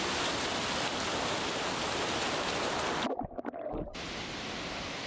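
Loud, steady rushing noise, briefly muffled for about a second some three seconds in.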